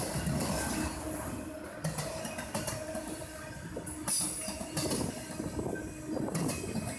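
Autorack freight cars of a CSX train rolling past at close range: a steady rumble of steel wheels on rail with frequent clicks and knocks and a few brief high squeals.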